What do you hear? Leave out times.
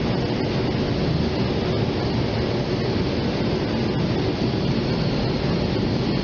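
Steady loud rush of air streaming over a glider's canopy and fuselage in flight, an even noise with no change in it.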